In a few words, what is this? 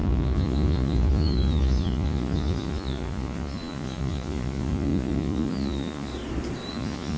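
thunder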